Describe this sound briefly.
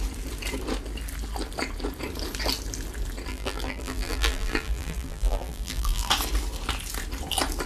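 Close-miked eating sounds: Cheetos-crusted fried chicken pulled apart by hand and chewed, with crunching, wet mouth sounds and many irregular crackles and clicks.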